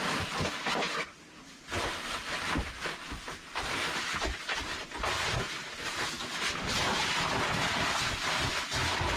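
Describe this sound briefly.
Rustling, clicking and knocking of someone moving about and handling things in a small wooden shelter.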